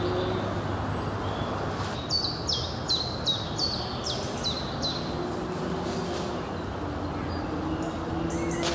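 A small songbird sings one phrase of about eight quick, downward-sweeping high notes, with a few thin high calls from other birds. Under it runs a steady low background rumble.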